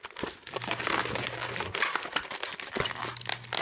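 Inflated latex modelling balloons rubbing and squeaking against each other and the hands as a long black balloon is twisted and wrapped around yellow balloon bubbles, in quick irregular bursts.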